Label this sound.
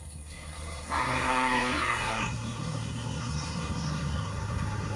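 cow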